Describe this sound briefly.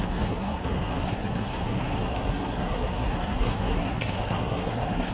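Steady wind rush on the microphone and tyre noise from a bicycle rolling along a trail.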